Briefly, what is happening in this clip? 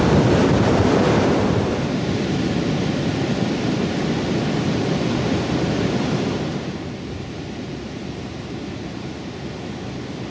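Steady rush of a mountain stream cascading over boulders.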